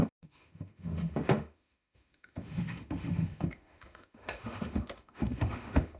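Wooden drawers of a vintage dresser sliding open and shut several times, wood running on wood, with a sharp knock just at the start as one bumps home. The drawers open smoothly.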